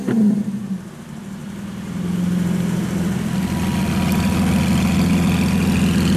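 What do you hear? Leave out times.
Lamborghini Aventador LP700-4's V12 revving and pulling away.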